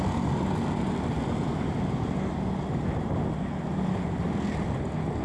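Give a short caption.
Steady low engine and road rumble from a vehicle travelling along a street.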